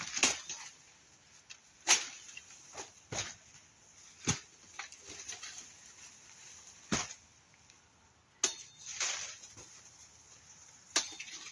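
Frost-killed banana leaves being cut and pulled down: sharp snaps every second or two, a few trailing into longer crackling rustles.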